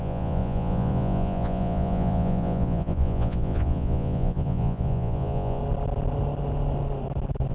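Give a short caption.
650R motorcycle's twin-cylinder engine running through a homemade exhaust, built from a gutted stock muffler casing, while riding.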